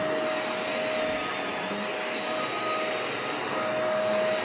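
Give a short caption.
Shark Navigator NV201 upright vacuum cleaner running steadily with a constant motor whine, pushed back and forth over carpet; its suction is working normally after reassembly.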